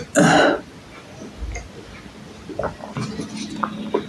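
A man clears his throat harshly twice in quick succession, the second time longer and louder. Later come a few faint clicks of a metal spoon against a plastic cup.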